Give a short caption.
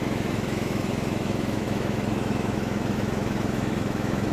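Ride-on lawn tractor's 12.5 hp engine running steadily.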